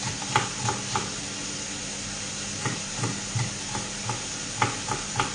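Knife tapping on a wooden cutting board in irregular light strokes as a small onion is cut, over the faint steady sizzle of oil frying in a pan.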